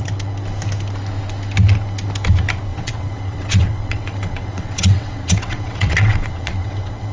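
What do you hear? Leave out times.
Scattered keystrokes and clicks on a computer keyboard, with about half a dozen louder key presses, over a steady low hum.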